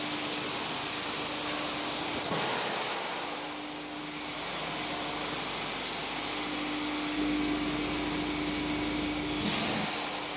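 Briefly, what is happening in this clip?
Motor-driven propeller turning inside a fabricated steel duct, running steadily with a constant hum over a loud whirring drone.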